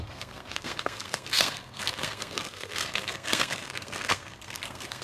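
Large scissors cutting open a mailer bag, the packaging crinkling as it is handled, in a run of irregular short noises.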